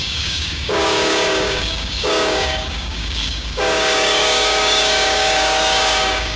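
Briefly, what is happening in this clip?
Two diesel locomotives of a rock train rumbling past close by, growing louder as they approach.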